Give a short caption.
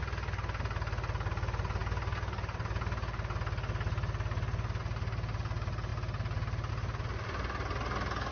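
Small engine of a homemade mini tractor running steadily as the tractor drives along.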